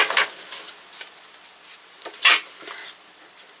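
A deck of oracle cards being shuffled by hand. There is a rustle of sliding cards at the start that fades out, then faint card clicks, with one short, louder burst of card noise about two and a half seconds in.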